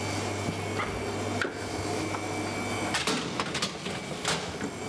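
Steady fan noise and hum of a blast chiller, with several short clicks and knocks as its door is opened and a tray of gelato moulds is set on its racks.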